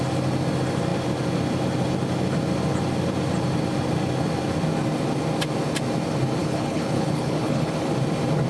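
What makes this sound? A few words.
train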